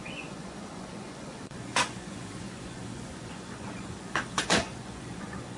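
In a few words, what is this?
clicks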